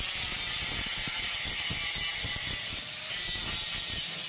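Handheld angle grinder grinding the sheet steel of a mini van's rear wheel arch, a steady high hiss of metal being ground back for bodywork repair, easing briefly about three seconds in.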